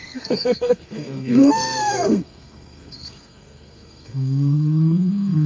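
Angry bull bellowing: a loud call about one and a half seconds in whose pitch rises and then falls, then a long, low, drawn-out bellow that starts near the end.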